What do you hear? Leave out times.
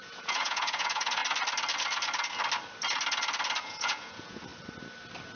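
Underfloor control gear of an Ichibata 3000 series electric train operating.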